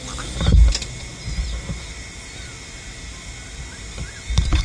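Handling knocks and taps on a workbench as tweezers and a small part are handled near a TV mainboard: one heavier thump about three-quarters of a second in and a few more knocks near the end, over faint steady high-pitched tones.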